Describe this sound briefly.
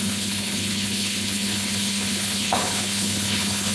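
Potatoes frying in oil in a pan: a steady sizzle over a low steady hum.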